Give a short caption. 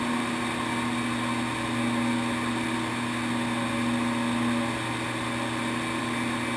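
RC model Piper J3 Cub's motor and propeller running steadily in flight, with wind rush over the plane.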